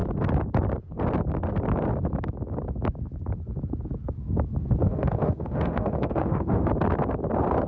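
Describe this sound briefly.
Strong mountain wind buffeting the camera's microphone: a loud, gusty rumble that surges and drops irregularly.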